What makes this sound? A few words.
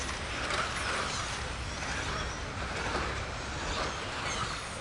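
RC car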